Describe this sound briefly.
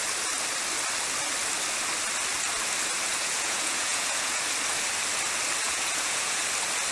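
Steady rushing of a shallow woodland creek flowing.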